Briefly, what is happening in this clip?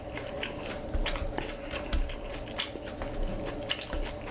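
Close-up chewing of crunchy hard-shell tacos: a string of sharp, irregular crunches over a steady low hum.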